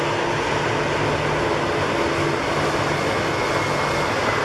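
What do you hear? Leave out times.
Airbus A340-300 taxiing past at low thrust, its four CFM56 jet engines making a steady rushing noise with a faint low hum underneath.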